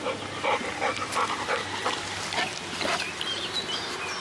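A black Labrador breathing in short quick puffs, about three a second, panting and sniffing as it noses into the ground.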